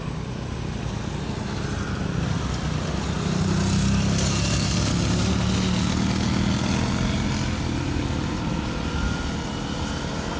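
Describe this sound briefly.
A road vehicle passing by.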